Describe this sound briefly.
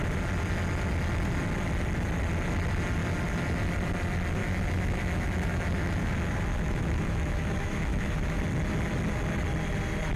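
DJI Phantom quadcopter's electric motors and propellers in flight, a loud steady buzzing hum picked up by a camera on the drone itself.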